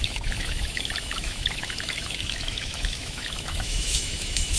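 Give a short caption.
A small, shallow stream of water trickling and babbling over a muddy bed.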